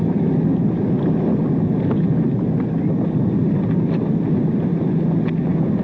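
Motorboat engine running steadily with a low, even drone, overlaid with scattered clicks of old film-soundtrack crackle.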